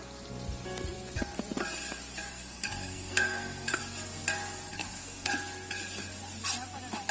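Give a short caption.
Onions, green chillies and whole spices sizzling in hot oil in an aluminium pot, stirred with a steel slotted spoon.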